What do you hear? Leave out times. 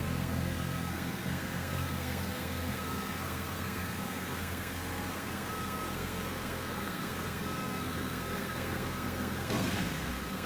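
Honda CBR1000RR inline-four engine idling steadily during a throttle-body synchronisation.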